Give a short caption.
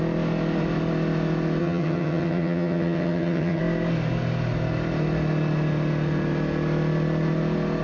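Yamaha YZF-R3's parallel-twin engine through an Akrapovič full-system exhaust, heard on board while riding.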